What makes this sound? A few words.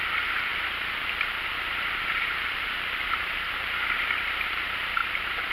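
water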